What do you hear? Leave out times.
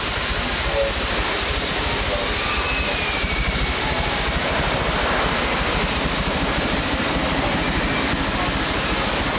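Amusement-park train pulling into a station.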